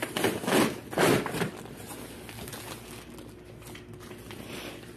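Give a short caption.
Plastic-wrapped mattress and its cardboard box being handled.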